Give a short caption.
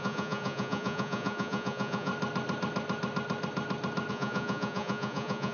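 WM210V benchtop metal lathe running under power, its chuck spinning against a carbide-insert cutting tool. It makes a steady whine with a fast, even pulsing.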